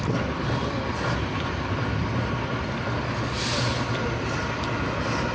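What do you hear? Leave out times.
Eight-wheeled off-road trial truck's engine running steadily as the truck crawls over rutted sand.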